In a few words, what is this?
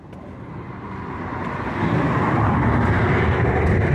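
vehicle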